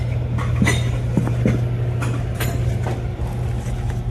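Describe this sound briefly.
Scattered metal clinks and knocks, about half a dozen, from handling and shifting a heavy Flygt 3152 submersible pump housing, over a steady low hum.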